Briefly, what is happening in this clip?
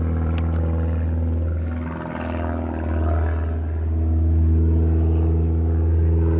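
Christen Eagle II aerobatic biplane's four-cylinder Lycoming engine and propeller droning steadily in flight.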